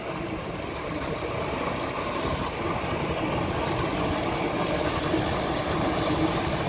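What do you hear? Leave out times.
Water from a solar tube-well pump gushing out of a discharge pipe and splashing into a concrete tank: a steady rushing noise.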